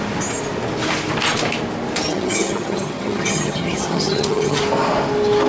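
Metal clinking and jingling: a string of short, sharp clinks, some followed by a brief high ring, the loudest about one and a half seconds in.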